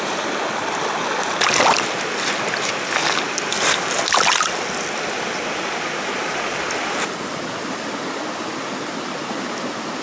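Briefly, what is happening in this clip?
Steady sound of running water at a shallow muddy pool, broken by about five short splashes as fish thrash at the surface.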